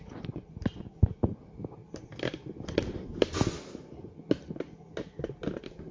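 Irregular clicks, taps and rustles of a thick 3 mm bonsai wire being handled and anchored at a small tree's trunk, with a knock at the start and a short scraping rustle a little past halfway.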